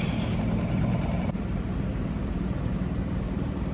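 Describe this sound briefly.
A steady, loud, low mechanical hum that drones on without a break.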